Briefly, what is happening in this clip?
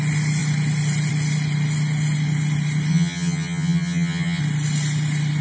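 Rice combine harvester running steadily while harvesting: its engine and threshing machinery make one constant low hum under a steady wash of noise.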